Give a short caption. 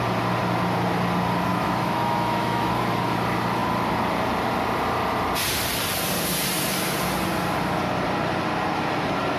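Starboard Yanmar diesel generator engine running steadily and loud, freshly started by hand.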